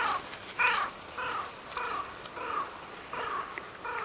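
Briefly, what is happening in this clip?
A crow cawing.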